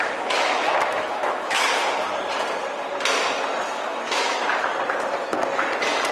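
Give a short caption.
Foosball rally on a Leonhart table.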